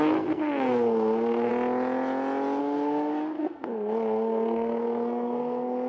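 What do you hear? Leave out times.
Hyundai Genesis Coupe 3.8 V6 with a custom true dual exhaust accelerating hard away, climbing in pitch through three upshifts before fading into the distance.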